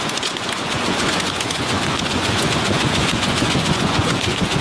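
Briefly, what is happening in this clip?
Campfire of split logs burning hard, crackling with dense, rapid pops over an even rushing noise.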